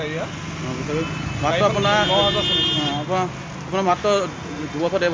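Men talking over a steady low hum, with a short high steady tone for about a second near the middle.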